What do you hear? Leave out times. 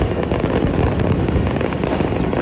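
Many fireworks and firecrackers going off across a city at once: a dense, continuous crackle of overlapping pops and bangs with no pause.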